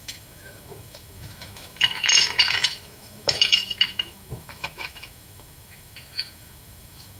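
Flat white shards clinking against one another as they are handled, in two short clusters of ringing clinks about one and a half and three seconds in, followed by a few lighter taps.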